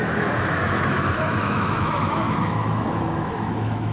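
A road vehicle passing by: a rushing sound that fades away over the first few seconds, over a low steady hum.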